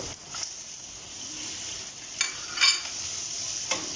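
Shrimp and pork sizzling as they are stir-fried in a steel wok, with a wooden spatula scraping against the wok a few times and one sharp ringing clink about three seconds in.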